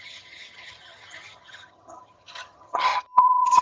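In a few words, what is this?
fishing reel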